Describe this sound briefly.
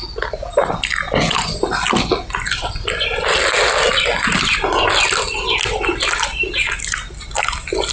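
Close-miked eating by hand: chewing, biting and the wet squish of fingers mashing idli and vada, heard as a dense string of short moist clicks and crunches.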